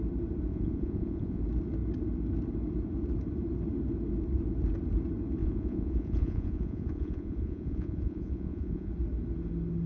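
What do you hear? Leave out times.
Steady low rumble inside a Boeing 737-800 cabin as it taxis, from its CFM56-7B turbofan engines at taxi power and the airframe rolling on the taxiway.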